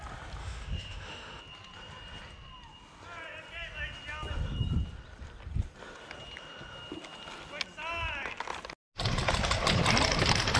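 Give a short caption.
Distant shouts from players across an open field.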